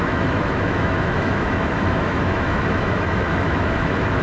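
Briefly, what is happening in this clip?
Cockpit noise of a Cessna Citation M2 in flight: a steady, even rush of airflow and its twin Williams FJ44 turbofans.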